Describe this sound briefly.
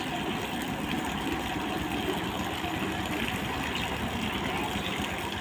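Water from a hose spraying steadily onto a heap of sand, cement and brick chips being wetted for concrete, over a steady low mechanical hum.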